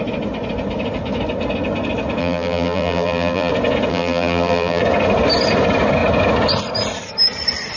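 Maxitrak Austerity 0-6-0 saddle-tank locomotive, 5-inch gauge live steam, running with a train of wagons, growing steadily louder as it approaches. About six and a half seconds in, as it passes close, come sharp clicks and high squeals from the wheels on the rails.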